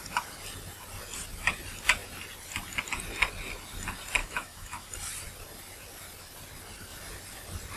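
A stylus writing on a drawing tablet: faint, irregular clicks and light scratches of the pen tip as words are handwritten.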